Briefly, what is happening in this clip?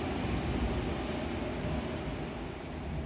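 A Seoul Line 3 GEC chopper-control electric train pulling out of the station. Its traction motors whine and rise in pitch as it accelerates, while the wheel and rail noise grows louder.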